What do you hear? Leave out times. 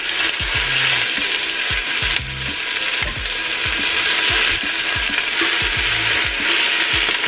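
Chicken drumsticks sizzling and crackling in hot oil in a pot as they are browned, with clicks, scrapes and knocks from a metal spatula moving them against the pot.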